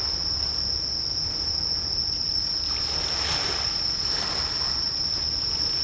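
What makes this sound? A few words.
waves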